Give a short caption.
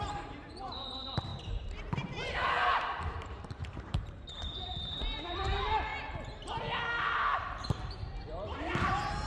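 Indoor volleyball rally on a hardwood court: sharp ball hits echo through a large hall, sneakers give short high squeaks on the floor, and players shout calls to each other.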